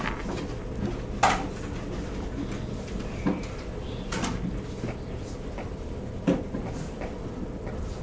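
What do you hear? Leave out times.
Scattered light knocks, clicks and rustles of small objects being handled at desks.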